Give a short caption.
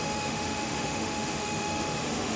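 Double-decker bus idling at a stop.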